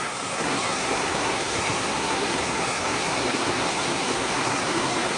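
Rushing water of a mountain waterfall and stream, a steady wash of noise that grows a little louder about half a second in.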